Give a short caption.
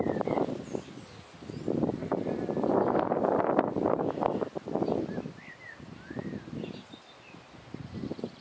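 Leaves and grass rustling in irregular bursts.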